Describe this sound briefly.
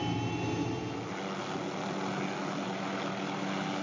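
McDonnell Douglas MD 500E police helicopter running, its turbine whine rising slowly in pitch.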